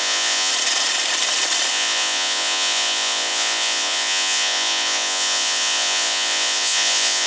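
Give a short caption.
150-grit sandpaper held against a small wooden knob turning on a lathe: a steady, loud abrasive rubbing over the lathe's running.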